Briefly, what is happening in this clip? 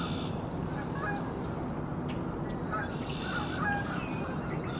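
Male red-winged blackbird calling.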